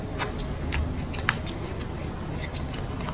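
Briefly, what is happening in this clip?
Scattered light clicks and taps as hands handle a JLab Talk Go USB microphone and work the thumbscrew knob of its swivel mount.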